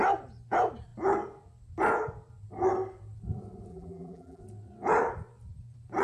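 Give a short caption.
A dog barking: about a dozen short, sharp barks at irregular intervals, with a few longer, lower drawn-out calls between them.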